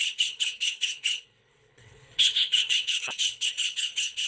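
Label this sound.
kingfisher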